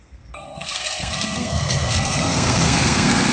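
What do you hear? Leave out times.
Box truck driving past on a bend.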